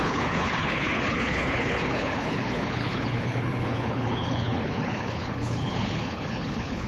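Steady hum of distant traffic, with a low drone standing out for a couple of seconds around the middle.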